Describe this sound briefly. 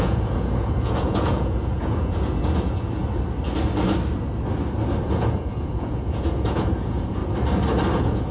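Hankyu 1300 series electric train running at speed, heard from inside the car: a steady rumble of wheels on rail with repeated clacks as the wheels cross rail joints. There is a faint steady whine from its Toyo IGBT traction inverter.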